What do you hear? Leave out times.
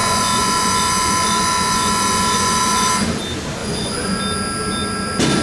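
Automatic tyre-changing machine running its cycle on a balloon tyre: motors whine.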